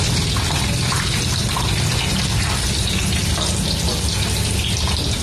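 Hot oil in a wok sizzling steadily around deep-fried tofu pieces just after the flame has been turned off, with a few faint taps and scrapes of a slotted spatula lifting the tofu out.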